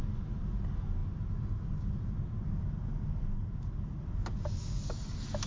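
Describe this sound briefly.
Steady road and tyre rumble inside the cabin of a moving 2022 DS 4 E-Tense 225 plug-in hybrid.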